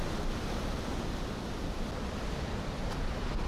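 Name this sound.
surf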